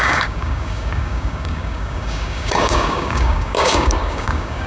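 Three sharp knocks of a tennis ball on an indoor court, about a second apart, each with a short ring. Applause dies away in the first half second.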